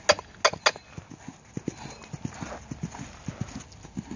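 Horse cantering on a sand arena: a steady run of soft, dull hoofbeats in the canter's rolling rhythm. A few short, sharp sounds come in the first second.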